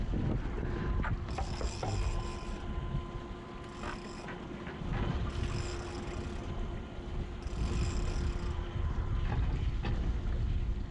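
Wind rumbling on the microphone over a boat's outboard engines idling in neutral, with four short bursts of a big-game fishing reel being wound, about two seconds apart, as the angler pumps and reels against a hooked fish.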